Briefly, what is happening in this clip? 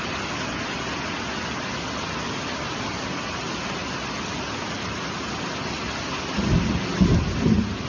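Steady heavy rain.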